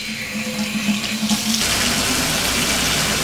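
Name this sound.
running water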